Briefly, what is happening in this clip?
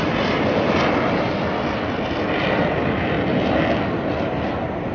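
Military jet flying overhead: a loud, sustained jet rumble with a sweeping, phasing whoosh as it passes.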